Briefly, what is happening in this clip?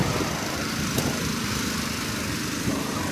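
A motor vehicle's engine running close by.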